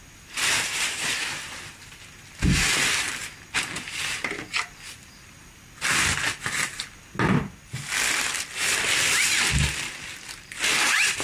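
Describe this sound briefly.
Black plastic courier mailer bag rustling and crinkling in irregular bursts as it is handled and snipped open with scissors, with a few dull knocks.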